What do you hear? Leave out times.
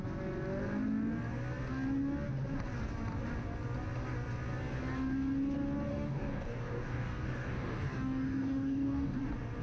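Honda Civic Type R rally car's engine heard from inside the cabin, driven hard at stage speed.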